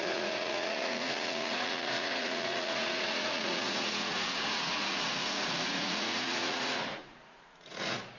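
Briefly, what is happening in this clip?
Two-wheel-drive pulling truck's supercharged engine run flat out during a sled pull, its pitch wavering.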